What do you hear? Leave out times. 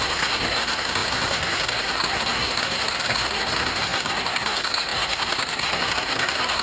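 Wooden roller coaster train being hauled up the chain lift hill, the lift running with a steady, loud mechanical clatter.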